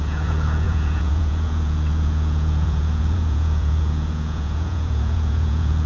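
Steady drone of an aircraft's engines heard from inside the passenger cabin: a constant low hum of several even tones over a rushing hiss.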